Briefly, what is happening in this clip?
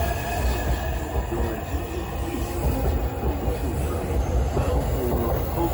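JR E531-series electric commuter train running along the platform, with a steady rumble of wheels on rail and clacking over the rail joints.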